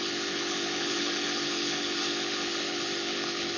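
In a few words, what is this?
waffle maker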